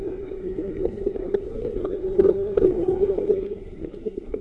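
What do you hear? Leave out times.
Underwater sound while snorkelling: a steady muffled hum with bubbling and scattered clicks.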